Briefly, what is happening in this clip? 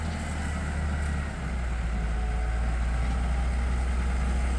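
New Holland T7040 tractor's diesel engine running steadily at close range.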